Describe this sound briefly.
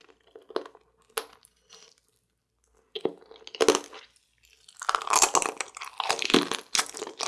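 Eyeball-jelly tanghulu being bitten and chewed: the hard sugar-candy shell cracks and crunches, mixed with chewing of the soft jelly inside.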